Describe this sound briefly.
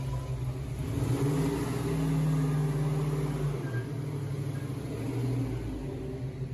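Fox-body Ford Mustang's 5.0-litre V8 running at low speed as the car drives slowly off.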